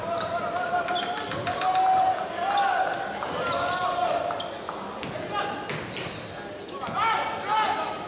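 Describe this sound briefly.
Live basketball game sound in a large arena hall: a basketball bouncing on the hardwood court amid indistinct shouts and chatter from players and spectators, all with a hall echo.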